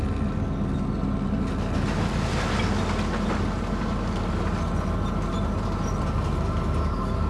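Bulldozer engine running steadily with a low, even hum, with a brief swell of hiss about two and a half seconds in.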